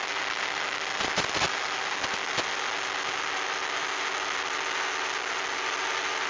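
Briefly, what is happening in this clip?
Onboard sound of an RC plane in cruising flight: its motor and propeller run at a steady pitch under a constant rush of wind.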